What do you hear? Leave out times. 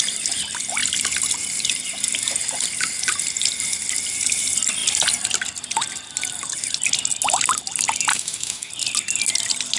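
Running water trickling, with many small irregular drips and plinks over a soft steady hiss.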